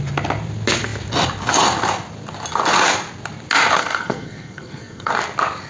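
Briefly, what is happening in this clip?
Irregular clicks, knocks and light metallic clinks of hands and small tools working on a chainsaw's plastic top cover and spark plug boot.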